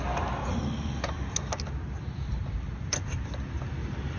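Scattered small metallic clicks and taps from needle-nose pliers working the spring clamp and fuel hose at a small engine's carburetor, over a steady low rumble.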